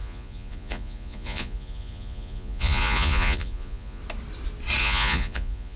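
Hand file rasping across a steel chainsaw cutter tooth in two long strokes about two seconds apart: the chain being sharpened by hand. Two sharp clicks come about half a second in, before the strokes.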